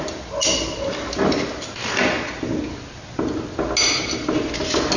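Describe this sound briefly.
Irregular metallic clicks, clinks and knocks from hands working on a 2016 Yamaha R6's front brake caliper, its pad hardware and hand tools during a brake pad change, some with a short ring.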